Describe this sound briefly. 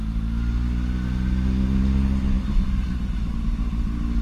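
Motorcycle engine heard from on board, running at low road speed. Its note rises and falls with the throttle.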